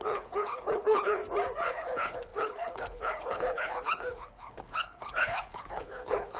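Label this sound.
dog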